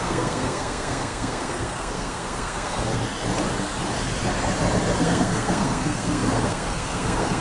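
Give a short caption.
High-pressure water spray from a self-serve car wash wand striking a motorcycle and the wet concrete floor: a steady hiss.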